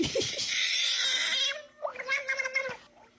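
A frog's distress scream: a long, high, hissing screech while it is being poked, then after a short break a shorter wailing cry.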